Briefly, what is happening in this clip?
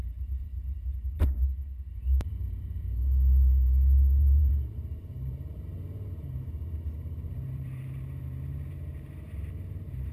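Car driving along a road, heard from a hood-mounted camera.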